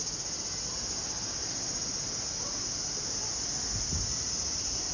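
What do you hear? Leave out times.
Steady high-pitched chorus of insects, with occasional low rumbles.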